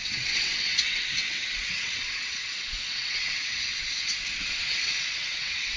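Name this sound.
hiss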